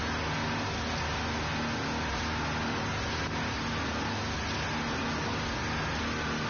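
Speedboat running at speed across open sea: a steady engine drone under a constant rush of wind and water spray off the hull.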